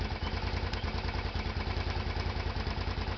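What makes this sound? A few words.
ATV exhaust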